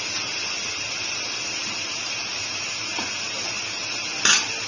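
Steady hiss of a makki ki roti (cornmeal flatbread) sizzling in ghee in a nonstick pan over a low flame, with one short louder hiss about four and a half seconds in.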